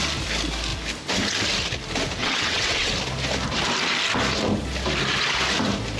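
Rustling and crackling of leafy green vegetables and plastic packaging being rummaged through by hand inside a metal dumpster, continuous with louder stretches about two and a half and four and a half seconds in.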